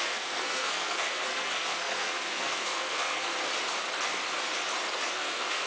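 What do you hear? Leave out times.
Vertical form-fill-seal packaging machines running: a loud, steady mechanical clatter with a dense hiss and rapid fine clicking, without pauses.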